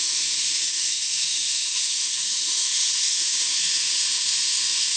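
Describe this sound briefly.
Diced thick-cut bacon sizzling steadily in a preheated caldero as the pieces are dropped in and begin to render their own fat.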